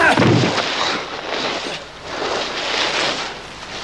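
Two men in a fistfight: a strained grunt at the start, then rough scuffling and struggling noise.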